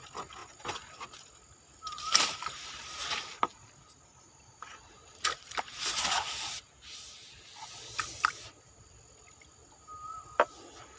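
Water splashing and sloshing in a few short bursts around a bamboo lift net, with scattered light clicks and a faint steady high insect whine.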